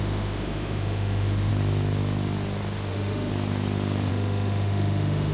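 Steady hiss with a low electrical hum underneath: the background noise of an old videotape soundtrack, with no other sound standing out.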